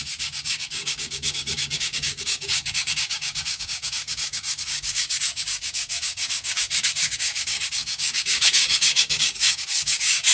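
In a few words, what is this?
sandpaper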